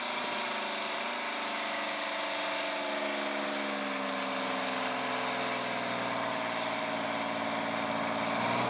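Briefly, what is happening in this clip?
Detroit Diesel 12V92 V12 two-stroke diesel of the 750 hp Rite 750 Earthquake tractor working under load while pulling a 20-bottom moldboard plow.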